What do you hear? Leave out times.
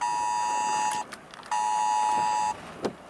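Wireless Emergency Alert attention tone from a phone, a loud two-pitch alarm.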